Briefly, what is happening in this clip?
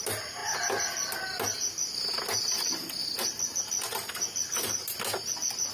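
A rooster crowing in the background.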